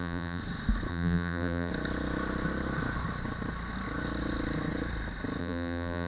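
Dirt bike engine running while riding on a dirt trail, the throttle rolled off and back on a few times so the engine note falls away and returns. A couple of sharp knocks from the bike going over bumps about half a second in.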